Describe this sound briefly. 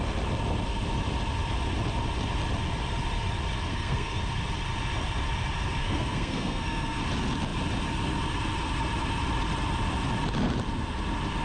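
Steady rumble of wind and tyre noise picked up by a camera on a moving road bike, with a faint steady whine running through it.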